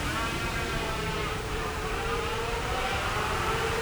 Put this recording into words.
Gold Cup 2020 ... sidecars practice ... Memorial Out ... dpa 4060s to Zoom H5 clipped to bag ...